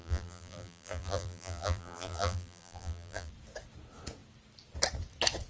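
A dog gnawing on a rawhide bone: faint, irregular crunches and clicks of teeth on the chew, coming in short spurts with pauses between.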